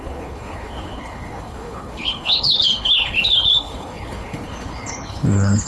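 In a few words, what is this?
bird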